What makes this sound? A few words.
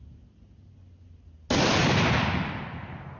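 rifle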